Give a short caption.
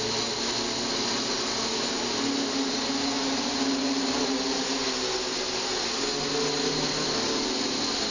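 Home-built X8 multirotor, a quadcopter frame fitted with eight brushless motors on four arms, hovering: a steady, loud motor-and-propeller buzz whose pitch drifts slightly up and down as the motors hold it in the air.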